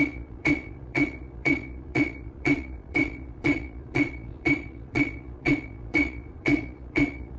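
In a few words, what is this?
drum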